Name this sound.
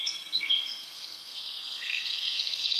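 birds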